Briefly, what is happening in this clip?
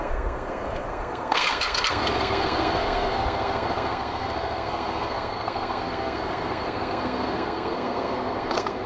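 Twin-engine Airbus A320-family jet airliner on final approach, flying low overhead with its engines giving a steady rumble and whine.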